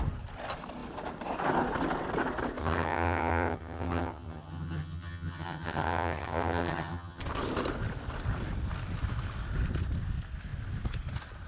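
Mountain bike descending a dusty dirt trail at speed: wind buffeting the microphone in a steady low rumble, tyres hissing and crunching over loose dirt, and short knocks and rattles from the bike over bumps and rocks.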